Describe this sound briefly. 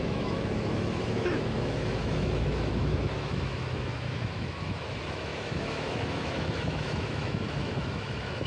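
Small motorcycle taxi engine running under a pillion rider, with wind and road noise.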